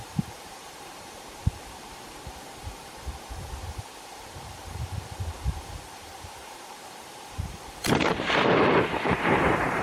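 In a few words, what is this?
rifle shot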